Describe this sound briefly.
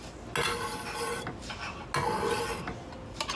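Metal spoon and knife scraping thick refried beans out of a tin can into a stainless steel saucepan: irregular scrapes and clinks of metal on the can and the pan, several of them sharp and loud.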